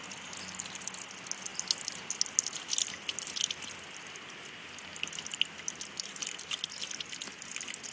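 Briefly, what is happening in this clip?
Water dripping and trickling, with many small irregular splashes.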